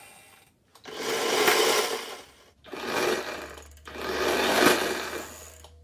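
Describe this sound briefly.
Greenworks 40-volt cordless chainsaw's electric motor driving a bicycle's rear wheel through a chain, triggered in about nine short bursts.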